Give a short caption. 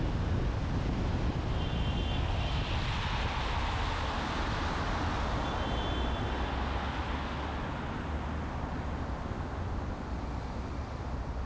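Car driving on wet city roads, with steady tyre and road noise over a low engine rumble.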